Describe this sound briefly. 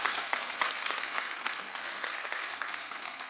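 An audience applauding, a dense, steady patter of many hands clapping.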